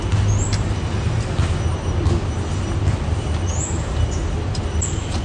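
A few faint clicks as side cutters snip and work the cable ties on an air-conditioner pipe thermistor. Under them runs a steady low engine-like rumble, with a few short high chirps.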